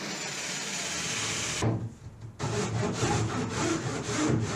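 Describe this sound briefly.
Hand strokes of an auto body putty file scraping and shaving cured epoxy along a plywood boat's sheer edge.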